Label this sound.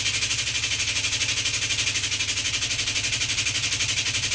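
hydraulic press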